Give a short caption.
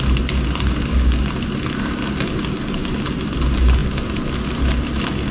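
Gluten-free pizza crust batter sizzling and crackling in a hot nonstick skillet as a wooden spoon spreads it, with many small pops and, now and then, soft low thumps of the spoon working the batter.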